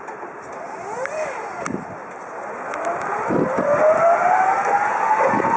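Clark GTX 30 electric forklift's drive motor whining as the truck moves off: a brief up-and-down whine about a second in, then from about three seconds in a louder whine that rises in pitch and levels off as it picks up speed, with scattered clicks.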